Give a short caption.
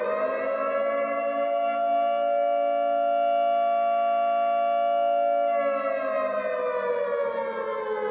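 Civil-defence-style siren wailing. It winds up from nothing to a steady held chord of tones.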